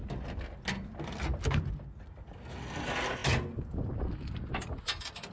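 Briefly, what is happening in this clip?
Irregular metallic knocks and clanks as the sheet-metal engine cover panels of a John Deere 4400 combine are unfastened and lifted off.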